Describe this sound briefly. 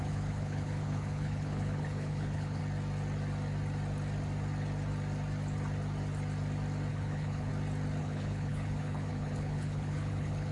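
Aquarium air pump and tank equipment running with a steady low hum, air bubbling into the water.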